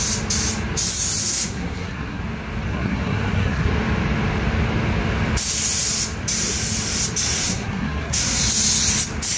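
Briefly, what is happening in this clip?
Gravity-feed paint spray gun hissing as it lays a light coat of white base coat on a car, in several passes.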